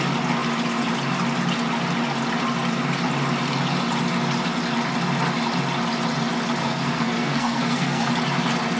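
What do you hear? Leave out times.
Aquarium water circulation.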